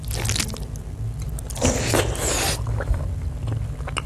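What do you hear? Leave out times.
Close-miked eating of rice and chicken curry by hand: irregular bursts of wet chewing and mouth noises, mixed with the rice being worked by hand on the plate.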